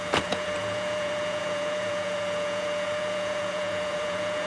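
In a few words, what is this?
tone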